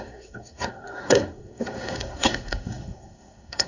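Sharp plastic clicks and taps from the mass air flow sensor and its housing being fitted back together and set into the intake: three clicks about a second apart, the last a quick double, with faint handling noise between.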